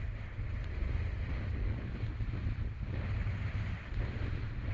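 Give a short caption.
Wind buffeting the microphone in a steady low rumble while riding down packed, groomed snow.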